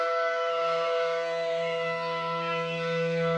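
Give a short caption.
ACA Allertor 125 outdoor warning siren, reverse-wired, sounding a steady Alert signal. Its chord of several held tones swells and fades slowly as the head rotates.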